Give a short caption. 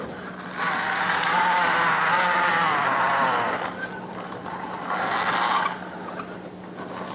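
Battery-powered plastic toy excavator crawling on its plastic tracks over a concrete floor.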